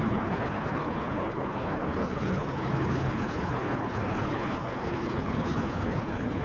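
Steady noise of running vehicle engines and street traffic, loud and even throughout.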